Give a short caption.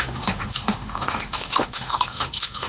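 Close-up eating sounds: biting and chewing meat off a cooked goat head, a dense run of quick chewing clicks with a few louder bites.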